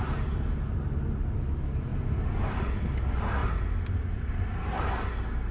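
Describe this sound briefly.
Road traffic: a steady low engine rumble.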